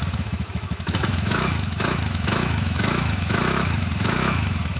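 TVS Ntorq 125 scooter's 124.7 cc three-valve single-cylinder engine running, heard close at the exhaust muffler. The exhaust note pulses about twice a second.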